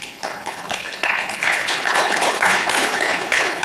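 Audience applauding, many hands clapping, growing louder.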